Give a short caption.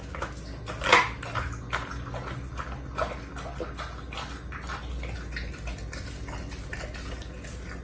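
A large dog chewing a raw whole chicken, with irregular sharp crunches and cracks of bone and wet chewing in between.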